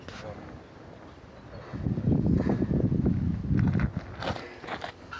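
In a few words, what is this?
voices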